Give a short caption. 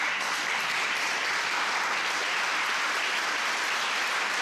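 Theatre audience applauding.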